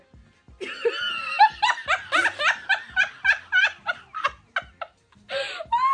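Young woman laughing, loud and rapid, breaking out about half a second in and rising into a high squeal near the end.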